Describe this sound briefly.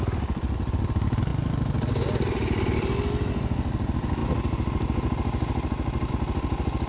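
Suzuki DR-Z400S single-cylinder four-stroke engine running steadily under way on a dirt track.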